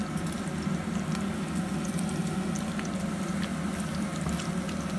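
Thin slices of pork belly frying in hot fat in a pan: a steady sizzle with scattered small crackles and pops, as sliced mushrooms are added to the same fat.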